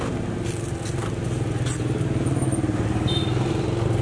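A vehicle engine running steadily with a low hum, slowly getting louder, with a few faint light clicks over it.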